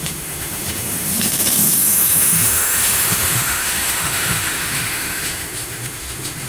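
Model passenger train, a steam-locomotive model pulling coaches, running past close by on the layout's track. Its wheels rumble and click on the rails, growing louder about a second in and fading away over the next few seconds.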